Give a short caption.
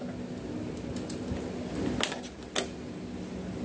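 Scattered plastic clicks and knocks from a stand fan being taken apart by hand: the blade spinner cap is worked off and a screwdriver works at the rear motor cover.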